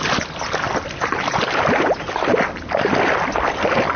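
Shallow water splashing and sloshing irregularly as a person wades through it, with short gurgling sounds.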